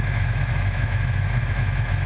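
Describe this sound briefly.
Motorcycle cruising at a steady speed on a road: a steady low rumble of engine, wind and road noise, with no change in pace.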